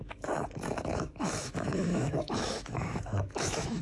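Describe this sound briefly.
A pug chewing a treat: a run of irregular crunches and mouth clicks.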